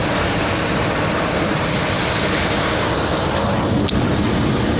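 Steady engine and road noise heard inside a moving vehicle's cab at highway speed, with a single sharp click about three and a half seconds in.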